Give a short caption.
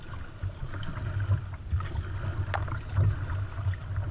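Kayak paddling: paddle strokes and water splashing against the hull.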